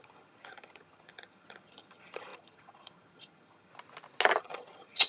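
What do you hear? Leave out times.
Small metal clicks and clinks of a brass latch and its screws being handled and screwed onto a metal bracket with a screwdriver, coming in scattered taps.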